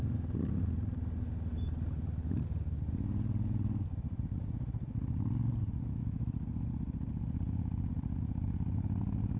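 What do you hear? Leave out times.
Motorcycle engine running steadily under way, with a low, even drone.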